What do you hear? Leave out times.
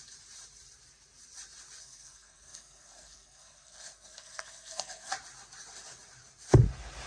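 Knife cutting cabbage by hand: faint scattered cuts and light clicks.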